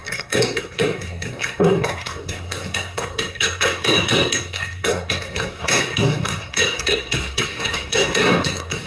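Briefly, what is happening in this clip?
A metal fork beating egg whites by hand in a ceramic bowl.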